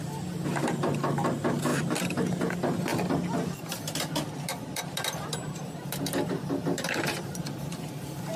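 Irregular mechanical clicks and knocks, like tools at work on metal parts, over a steady low hum.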